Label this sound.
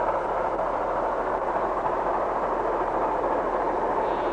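steam whistle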